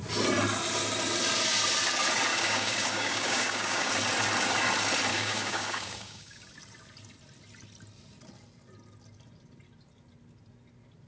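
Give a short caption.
American Standard Afwall wall-hung toilet flushing on its flush valve.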